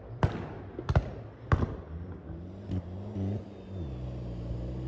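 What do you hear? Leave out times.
A TDI turbodiesel car tuned for pops and bangs, revving up and down with strings of sharp exhaust bangs.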